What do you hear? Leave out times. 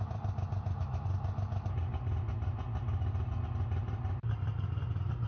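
Two-stroke snowmobile engine of a 2021 Polaris RMK Khaos, fitted with a Diamond S aftermarket silencer, running steadily after being started to bleed the cooling system.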